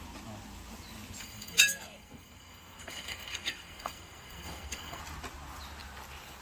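Metal serving spoon clinking against an aluminium cooking pot and plates while rice and peas is dished out: one sharp clink with a short ring about one and a half seconds in, then a few lighter knocks.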